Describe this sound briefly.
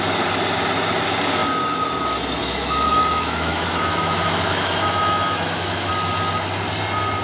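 Caterpillar D8R bulldozer's six-cylinder diesel engine running steadily under load as it pushes soft, wet material.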